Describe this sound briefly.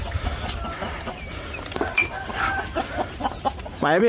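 Gamecocks clucking in their coop.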